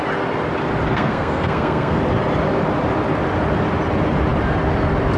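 Amusement-park ambience: a steady low rumble of ride machinery with a steady hum and distant voices.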